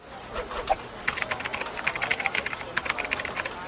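Fast typing on a computer keyboard: a quick, uneven run of key clicks that starts a little over a second in and stops just before the end. A brief short tone comes just before the typing begins.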